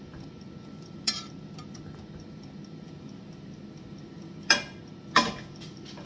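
Knocks and clinks of a spatula and frying pan on a gas hob: about five sharp knocks, the loudest two close together about two-thirds of the way through. A steady low hum runs underneath.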